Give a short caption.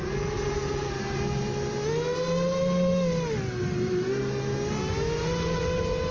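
FPV quadcopter's brushless motors whining, the pitch rising and falling with the throttle.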